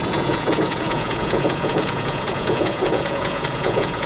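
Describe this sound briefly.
Märklin 4122/11 vertical-boiler toy steam engine running with a steady, light mechanical clatter.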